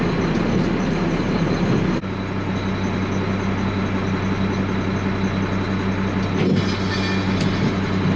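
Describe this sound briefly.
Front-loading garbage truck's diesel engine running, heard from inside the cab.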